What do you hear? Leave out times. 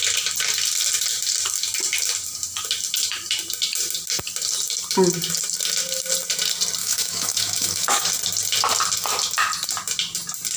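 Mustard and cumin seeds sizzling in hot oil in an aluminium pressure cooker, a steady hiss with many small sharp pops as the seeds crackle during tempering.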